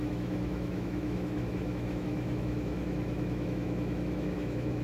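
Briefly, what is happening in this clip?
Top-loading washing machine with a central agitator spinning a load of clothes: a steady motor whir with a constant hum and a faint high whine above it.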